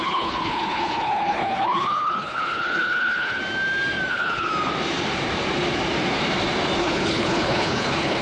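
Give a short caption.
Boeing 747-8's four GEnx turbofans running at taxi power: a steady jet roar.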